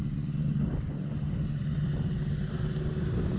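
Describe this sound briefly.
A sport motorcycle's engine idling steadily.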